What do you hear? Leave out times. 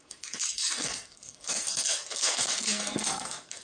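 Plastic wrapping on a new smartphone box crinkling and crackling irregularly as hands work at getting it open, with short pauses.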